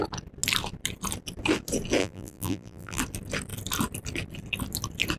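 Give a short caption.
Close-miked biting and chewing of crispy battered fried chicken, with dense crackling crunches.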